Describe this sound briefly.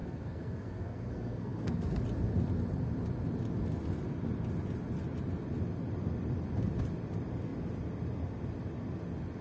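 A car's engine and road noise heard from inside the moving car: a steady low hum.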